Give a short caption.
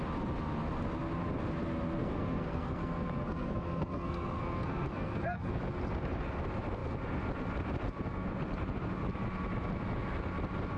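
Outboard motor of an aluminium racing dinghy running flat out, a loud steady drone whose pitch wavers only slightly as the boat speeds along.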